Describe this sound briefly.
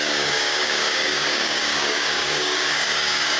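Power drill boring down through a stack of paperback books, its motor running continuously under load, with the paper being shredded into shavings. The motor pitch wavers and dips several times as the bit bites into the paper.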